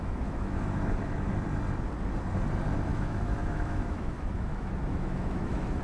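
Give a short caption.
Motorcycle engine running steadily while riding, with wind noise on the microphone.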